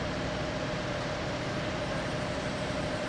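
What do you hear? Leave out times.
An engine running steadily at constant speed.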